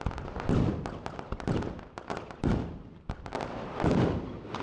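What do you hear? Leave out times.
Aerial fireworks display: a rapid string of bangs and crackles from bursting shells.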